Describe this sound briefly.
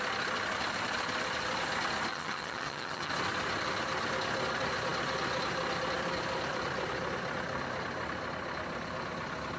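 Scania R500 truck's diesel engine idling steadily.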